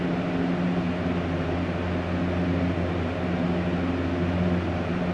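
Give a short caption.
Strong electric fan running steadily: an even rush of air over a low motor hum.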